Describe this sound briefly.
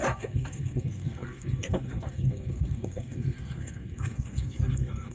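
Butter sauce simmering in a pan, bubbling faintly, with a few scattered light clicks.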